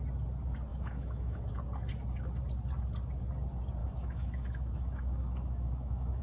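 Creek water at the surface: faint small ticks and tiny splashes scattered through, over a steady low rumble and a steady high hiss.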